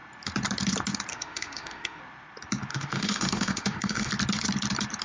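Typing on a computer keyboard: a short run of keystrokes, a pause of about a second and a half, then a longer, denser run of keystrokes.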